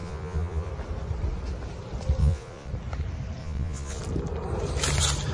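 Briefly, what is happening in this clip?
Wind buffeting a handheld phone microphone, a low, fluctuating rumble.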